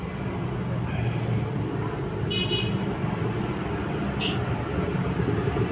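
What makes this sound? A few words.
road traffic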